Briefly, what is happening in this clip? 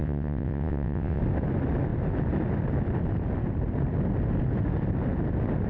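Loud, steady wind rushing over a skydiver's helmet-mounted camera microphone, swelling briefly a few times.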